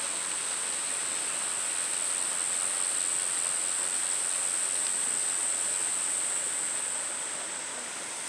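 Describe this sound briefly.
Steady rush of water from a waterfall.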